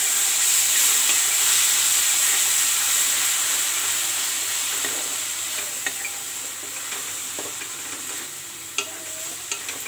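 Onions and ginger-garlic paste sizzling in hot oil in a wok while a wooden spatula stirs and scrapes them; the sizzle slowly fades, and near the end the spatula knocks a few times against the pan.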